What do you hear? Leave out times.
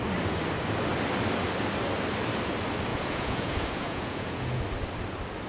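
Steady rush of ocean surf and wind, with a faint low hum underneath.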